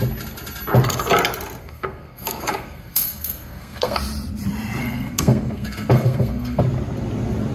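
Small metal clicks and knocks as a screwdriver and machine parts are handled on the cylinder bed of an industrial sewing machine during reassembly. From about three and a half seconds in, a steady low hum sets in beneath the clicks.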